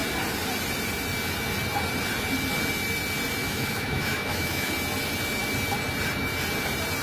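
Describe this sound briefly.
Steady running noise of a room of automatic flex-PCB tape-applying machines: an even hiss with a steady high-pitched whine running through it.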